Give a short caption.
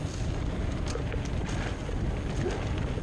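Wind buffeting the on-board camera's microphone, with the irregular rattle and knocks of a bike riding fast over a bumpy dirt trail.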